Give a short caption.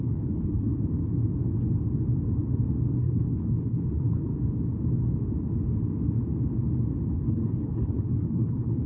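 Steady low rumble inside the cabin of a Boeing 737-800 in flight, the noise of its CFM56 jet engines and the airflow over the fuselage, heard during the descent for landing. A faint steady high whine runs over it.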